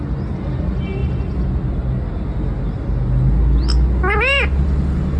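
Rose-ringed parakeet giving one loud call that rises and falls in pitch, about three and a half seconds in, over a low steady hum.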